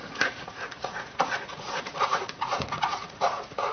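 Worn Plastidip rubber coating being rubbed and peeled by fingers off a dirtbike's plastic front fender: an irregular run of short scratching and tearing sounds, several a second.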